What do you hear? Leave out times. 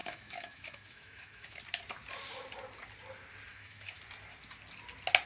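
Beagle nosing about on stone paving.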